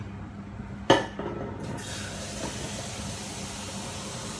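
Kitchen handling sounds: a single sharp knock about a third of the way in, then a steady hiss sets in over a low steady hum.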